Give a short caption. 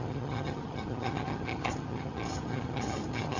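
A small metal file rasping against the bare wood inside a bass guitar's output-jack hole in quick, uneven strokes, roughing up the surfaces so hot hide glue can soak in.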